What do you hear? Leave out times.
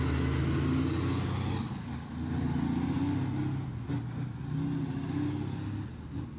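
Heavy truck's diesel engine pulling under power.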